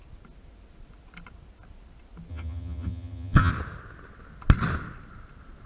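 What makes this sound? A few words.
shotgun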